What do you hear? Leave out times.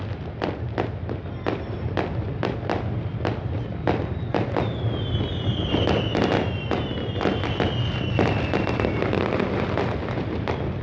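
Fireworks going off overhead in a dense, irregular stream of bangs and crackles.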